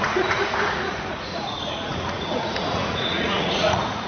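A basketball bouncing on a gym floor, with the knocks of the bounces over indistinct voices of players and spectators, all sounding in a large gym hall.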